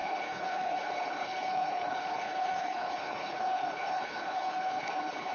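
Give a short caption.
Paul O. Abbe RB-15 ribbon blender running empty: its gear-motor drive turns the stainless double spiral ribbon agitator with a steady hum and whine.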